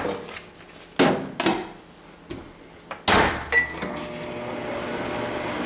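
A bowl is set into a microwave oven with a few knocks and clinks, and the door shuts with a clunk. After a short beep from the keypad, the microwave runs with a steady hum, heating for another 30 seconds.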